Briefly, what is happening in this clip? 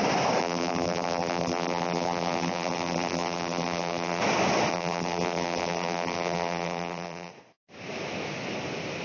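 Rocky mountain stream rushing and splashing over boulders, a steady rush of water.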